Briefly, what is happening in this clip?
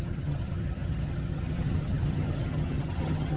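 Steady low rumble of a passenger lake ship's engines, heard from aboard while it is under way.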